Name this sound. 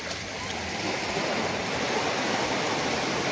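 ocean waves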